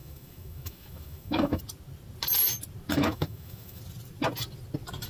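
A pair of metal scissors being handled and set down on a wooden tabletop: a handful of sharp clicks and knocks, one with a brief metallic clink near the middle.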